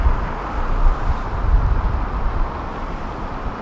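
Steady hum of road traffic, with a low rumble that is strongest at the start as a box truck drives by and then eases off.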